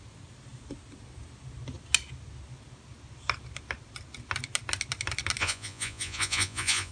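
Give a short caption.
Light plastic clicking: a plastic stirring stick ticking quickly against the sides of a thin plastic cup of water as colouring is stirred in.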